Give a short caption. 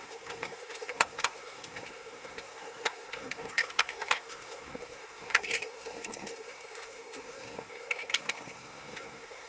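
Irregular clicks and knocks of hard plastic toy parts being handled and fitted together, over a steady hum.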